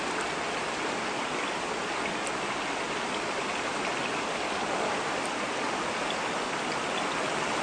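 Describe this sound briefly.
Small woodland stream flowing, a steady even rush of water.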